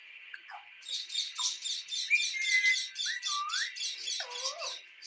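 Alexandrine parakeet calling: a rapid run of short, high chirps at about four a second, starting a little over half a second in. Several whistled glides rising and falling in pitch are mixed in near the middle.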